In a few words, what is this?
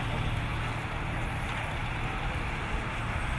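motorcycle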